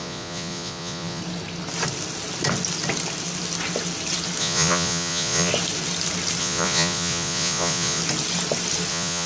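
Oil sizzling steadily around a Mughlai paratha deep-frying in a pan, with scattered sharp pops and crackles, the strongest about two and a half and four and a half seconds in.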